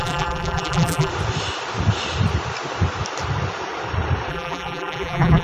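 Low, uneven rumbling and buffeting on the microphone, over a faint steady hiss.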